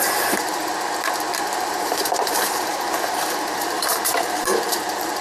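Scattered light clinks and taps of dishes and cooking utensils being handled over a faint steady kitchen hiss, with a few duller knocks near the end.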